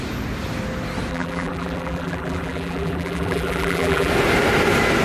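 Bombardier TRAXX class 186 electric locomotive approaching on the line. It grows louder from about three seconds in, with steady whining tones over its running noise.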